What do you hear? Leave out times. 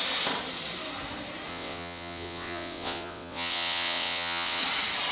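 CNC plasma cutting torch hissing loudly as its arc cuts holes in sheet steel.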